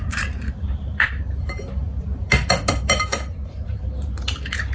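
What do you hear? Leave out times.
Eggs tapped against the rim of a glass bowl and cracked open: a series of sharp clicks and taps.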